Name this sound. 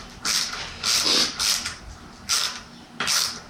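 screwdriver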